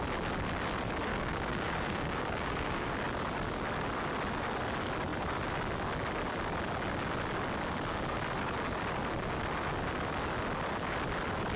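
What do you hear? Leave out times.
Cessna 172's piston engine and propeller in cruise flight, heard from inside the cabin: a loud, steady drone that holds even throughout.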